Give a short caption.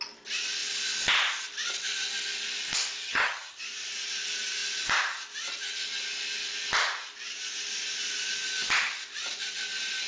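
LEGO Mindstorms NXT servo motors whirring steadily as the small robot drives over the floor.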